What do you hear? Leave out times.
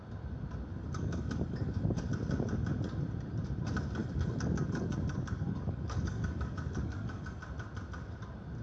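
Traffic at a busy city intersection.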